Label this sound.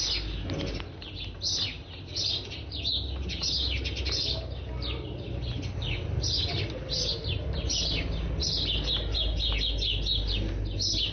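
bird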